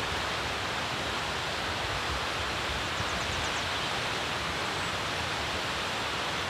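Steady, even rush of a tall mountain waterfall running full after recent rains, heard from some way off.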